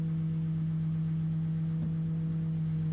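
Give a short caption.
Engine of the heavy lifting machine, likely a backhoe, running steadily as it holds and moves a suspended air-conditioning unit. A constant low drone carries higher tones that shift up and down a few times.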